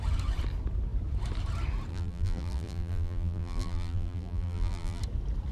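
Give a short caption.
Fishing reel cranked in short raspy bursts while a hooked spotted bay bass is brought in, over a steady low wind rumble on the microphone.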